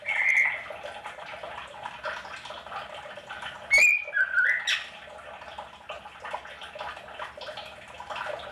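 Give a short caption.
Cucak ijo (green leafbird) singing in bursts of quick, varied whistled notes mixed with harsh chattering calls.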